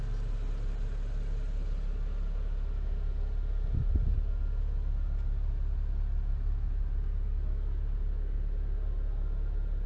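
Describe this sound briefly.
Cadillac CT6 engine idling steadily, growing gradually louder as the microphone moves in through the open door into the cabin.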